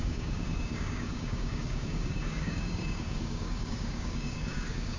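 Steady street traffic noise, with motorcycles and other vehicles running along a wet road.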